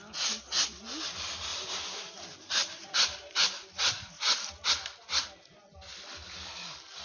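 Dried cowpeas shaken in a woven basket tray: a run of about eight rhythmic rattling swishes, a little over two a second, then a steady softer rustle as hands stir through the beans.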